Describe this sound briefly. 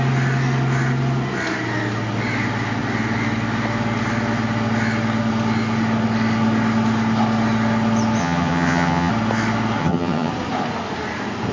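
A train passing with a loud, steady low drone from the locomotive.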